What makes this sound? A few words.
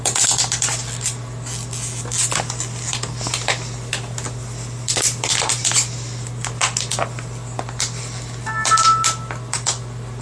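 plastic bottle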